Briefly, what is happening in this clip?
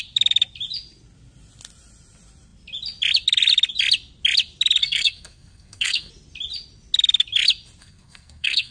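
Female prenjak calling in repeated bursts of rapid, sharp chirps. Each burst is a quick run of several notes.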